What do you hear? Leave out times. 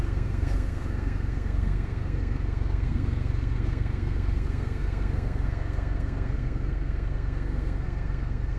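MAN 12.220 truck's diesel engine idling steadily, heard from inside the cab: an even low rumble with no change in revs.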